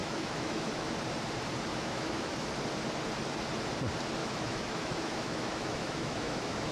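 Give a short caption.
Steady rush of river water, an even hiss with no birdsong in it.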